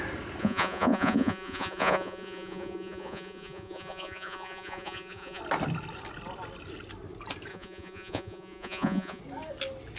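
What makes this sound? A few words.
pouring water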